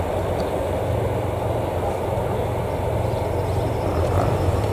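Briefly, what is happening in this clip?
EN57AKD electric multiple unit approaching, with a steady, even running noise of its wheels on the rails that holds level throughout.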